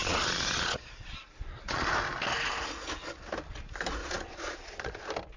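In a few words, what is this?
cordless drill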